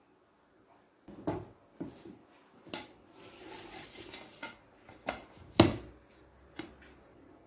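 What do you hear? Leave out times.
Tableware being handled on a table: a run of short knocks and clinks.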